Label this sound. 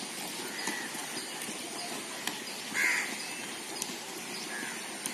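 crow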